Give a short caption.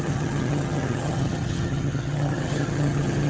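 ATV engine running steadily at cruising speed while riding along a dirt trail, with the drone of the engine holding level and no stops or big revs.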